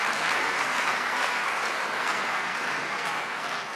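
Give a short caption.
A large lecture-hall audience applauding steadily.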